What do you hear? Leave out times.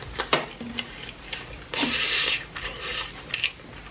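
Close-miked chewing and lip-smacking of a mouthful of chili cheese burger: scattered wet clicks.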